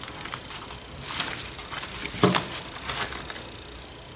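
Soft rustling and sliding of paper card stock and envelopes being handled and set down, with a brief swell of rustling about one and a half seconds in and a light knock about two and a half seconds in.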